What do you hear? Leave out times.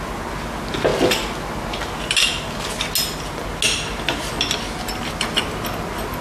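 Ratchet wrench clicking in short, uneven runs as the top nut of a car's front strut is tightened onto the strut mount, with a few metal clinks from the tools.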